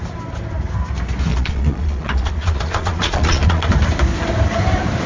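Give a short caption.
Low rumble of wind and handling on a phone microphone while walking outdoors, with many small knocks and clicks from the phone being handled and footsteps, and faint voices in the background.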